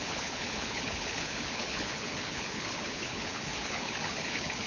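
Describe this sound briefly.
Heavy rain and hail pelting down in a violent thunderstorm: a dense, steady hiss with scattered sharp ticks of hailstones striking.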